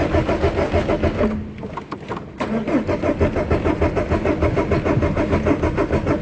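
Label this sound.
car engine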